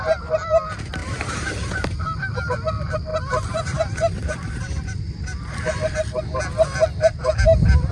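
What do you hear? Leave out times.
Geese honking: quick runs of repeated honks in several groups with short pauses between them, over a low steady rumble.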